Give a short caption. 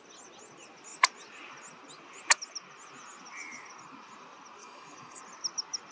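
Wild birds chirping.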